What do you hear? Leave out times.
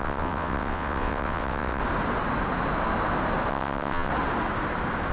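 City street ambience: a steady hum of traffic.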